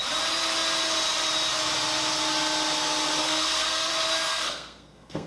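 Electric drill running at a steady speed for about four and a half seconds, then stopping, as a fastener or hole is driven into the chair's wood; a short bump follows near the end.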